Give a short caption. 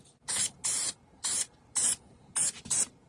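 Aerosol spray paint can hissing in many short bursts.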